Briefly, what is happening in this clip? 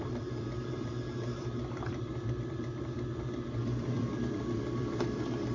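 Electric potter's wheel running with a steady motor hum while a trimming tool scrapes the upside-down clay pot on the wheel head.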